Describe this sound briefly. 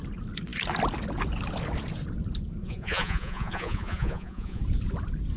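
Wind rumbling on the microphone over open water.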